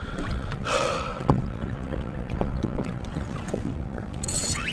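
Water sloshing against a plastic fishing kayak's hull, with scattered small knocks and ticks from the boat and the fishing gear, and a short hard breath from the angler about a second in.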